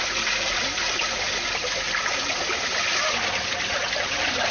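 Water pouring steadily from a metal pipe outlet and splashing into a shallow concrete channel and over hands and fish held in the flow.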